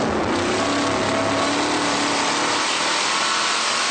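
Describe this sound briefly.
RaceSaver 305 sprint car's V8 engine racing at full throttle, heard from on board: the revs climb down each straight and drop as the driver lifts for each turn, several times over, with heavy wind rush over the microphone.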